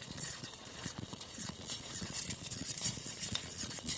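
Soft, irregular clicks and knocks from a small wood fire burning in a metal box stove and a spoon stirring thick sauce in a metal pot set on it.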